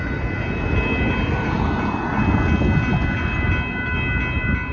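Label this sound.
crossing bell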